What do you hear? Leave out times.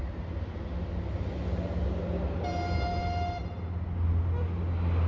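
TU10 narrow-gauge diesel locomotive approaching with its diesel engine running in a low, rising and falling rumble.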